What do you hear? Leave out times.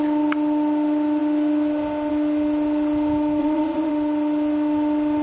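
Hydraulic press running with a steady hum.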